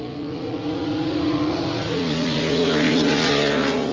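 A car engine held at high revs: its pitch climbs just before, holds steady, then drops a step about two seconds in, while a hiss swells to a peak around three seconds.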